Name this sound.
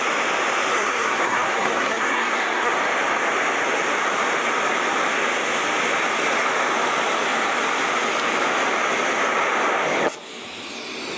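welding arc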